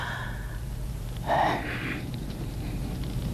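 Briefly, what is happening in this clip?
Drama soundtrack under a silent close-up.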